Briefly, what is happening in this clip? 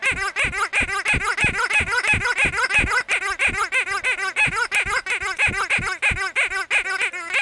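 Pink squeaky toy squeezed by hand over and over, giving a fast, unbroken run of squeaks that waver up and down in pitch.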